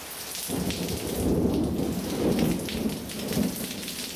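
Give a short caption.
Heavy rain falling with a steady hiss.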